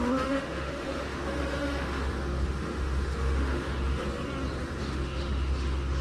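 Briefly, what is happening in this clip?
Honeybees buzzing as a steady hum from a brood frame crowded with bees lifted out of the open hive.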